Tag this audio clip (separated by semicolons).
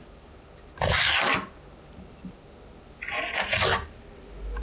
look; metal; occulus; door; close